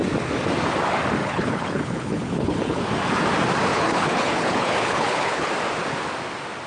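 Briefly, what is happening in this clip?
Ocean surf breaking and washing up a beach, a loud, even rush that swells and ebbs.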